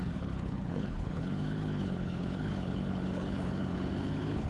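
Motorcycle engine running at low revs, rising briefly in pitch and settling back about one and a half seconds in.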